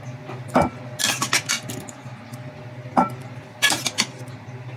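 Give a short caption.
Dishes and a metal pot clinking and knocking as boiled corn cobs are lifted out of the pot and set on a ceramic plate.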